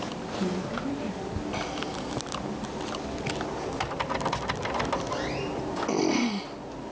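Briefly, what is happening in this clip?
A run of light clicks and ticks over a steady hum.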